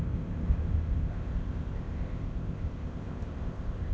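Steady low machine hum with a fast, even throb.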